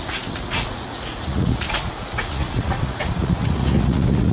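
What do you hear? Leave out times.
Chunks of mesquite wood being set down one by one onto lit charcoal, giving a scatter of light clicks and knocks of wood on coals.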